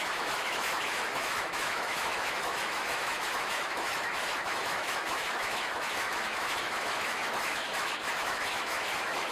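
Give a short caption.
Audience applauding.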